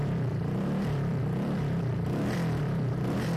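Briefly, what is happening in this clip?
Motorcycle engine running through an Akrapovič-branded carbon slip-on muffler with a silencer insert fitted to cut its noise.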